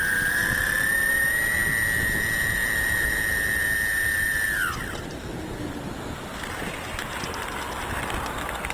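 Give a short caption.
High-pitched whine of an RC-motor electric bike's drive, an Astroflight motor turning a pulley reduction, under power. Its pitch climbs and settles with speed.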